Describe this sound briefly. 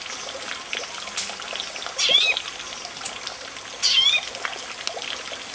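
A bird calling outdoors.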